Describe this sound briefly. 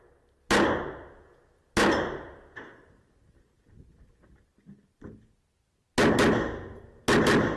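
Handgun shots echoing in an indoor shooting range during a practical-shooting stage, about thirty in all, each with a ringing tail off the walls.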